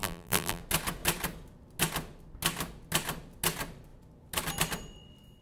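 Manual typewriter keys striking in irregular runs, about a dozen sharp clacks, with a steady high tone coming in near the end.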